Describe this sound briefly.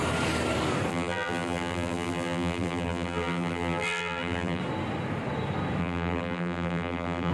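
Steady city road traffic with vehicle horns honking several times.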